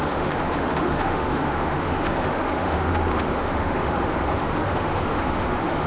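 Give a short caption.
Thinning scissors snipping the tips of combed-up hair, in a run of quick, light metallic snips with short pauses between groups, to thin out a blocky patch of bleached colour. A steady low hum lies under the snips.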